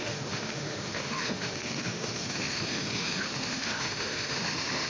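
Garden hose jet spraying in a steady hiss, the water spattering on the grass and against a corgi biting at the stream.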